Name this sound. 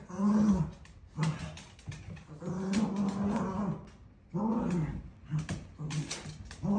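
dog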